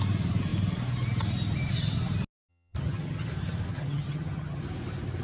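A steady low engine drone, like a nearby motor vehicle running, with a few short high chirps and squeaks over it in the first half. The sound cuts out completely for half a second about two seconds in.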